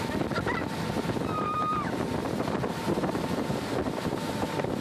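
Motorboat under way, its engine running steadily under heavy wind buffeting the microphone and the rush of water.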